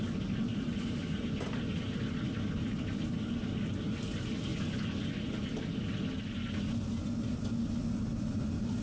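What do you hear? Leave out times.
Gas wok stove burner running with a steady low rumble under a wok of water at a rolling boil.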